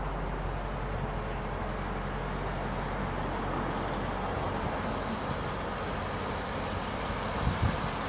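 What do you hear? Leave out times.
A vehicle engine idling steadily with a low, even hum, heard outdoors with some wind on the microphone.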